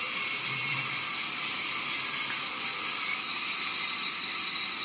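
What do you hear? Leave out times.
Large vertical band saw running and ripping planks as they are fed through the blade, a steady high hiss of the blade cutting wood.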